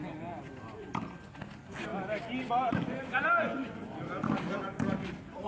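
Men's voices shouting and talking across the court, broken by four sharp slaps of a volleyball being struck by hand.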